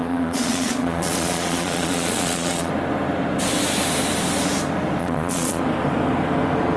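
Gravity-feed compressed-air spray gun spraying a finish coat onto a wooden recurve bow, hissing in several bursts with short breaks as the trigger is pulled and released. A steady exhaust-fan hum runs underneath.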